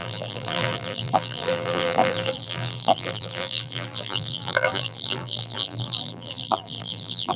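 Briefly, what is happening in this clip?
A crowd of young chicks peeping nonstop, a dense chorus of short high-pitched cheeps, with scattered clicks and a faint steady low hum underneath.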